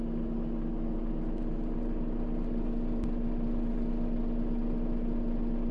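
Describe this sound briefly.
A Scania OmniCity city bus engine idling with a steady hum and low rumble, heard from inside the passenger cabin.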